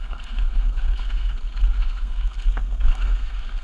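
Wind rumbling on the camera microphone as a mountain bike rolls down a loose, rocky singletrack, with tyre crunch and the bike rattling over the stones, and one sharp clack near the end.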